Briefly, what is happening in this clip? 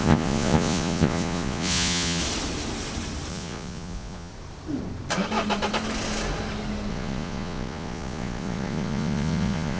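Hunslet Austerity 0-6-0 saddle tank steam locomotive moving slowly past at close range: steam hissing and wheels and rods knocking over the rails.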